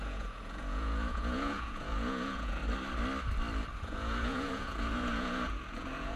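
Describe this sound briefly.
Dirt bike engine running at low, uneven revs on rough singletrack, the pitch rising and falling as the throttle is worked, with knocks and rattles from the bike over rocks. Heavy wind rumble on the microphone.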